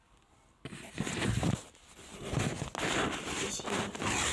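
Close handling noise: rustling and a few soft thumps right at the phone's microphone as books are handled and a fleece sleeve brushes past it. It starts about a second in.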